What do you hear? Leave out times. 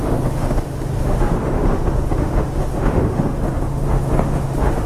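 Motorcycle engine running at a steady road speed.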